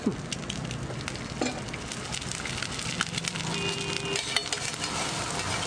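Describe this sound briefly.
Metal spatula scraping and chopping an egg mixture on a hot flat griddle (tawa) while it sizzles in oil, with many sharp clicks of the blade striking the griddle.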